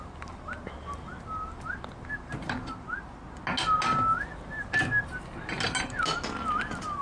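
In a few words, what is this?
whistling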